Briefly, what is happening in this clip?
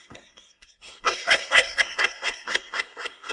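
A person laughing in a fast run of short, high-pitched giggles.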